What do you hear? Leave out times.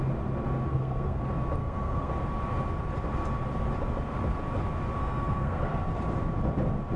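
Keio 8000 series electric train running at speed, heard from inside the car: a steady rumble of wheels on rails and the running gear.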